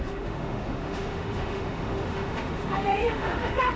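Fast-food restaurant interior ambience: a steady low hum and rush of kitchen equipment and ventilation, with faint voices of staff coming in near the end.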